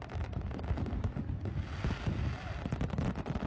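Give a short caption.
Aerial fireworks in a dense barrage: many shells bursting in rapid, overlapping bangs with no pause, over a steady low rumble.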